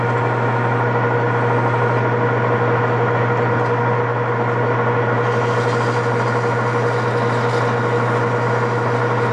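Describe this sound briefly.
13x40 metal lathe running with a steady whine and hum while a bevel is machined on the inside edge of a bushing sleeve.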